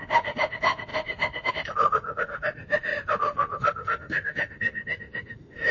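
A woman panting rapidly through an open mouth, about six quick breaths a second, on cue in a guided breathing exercise after a held breath. The panting stops near the end with one longer, louder breath.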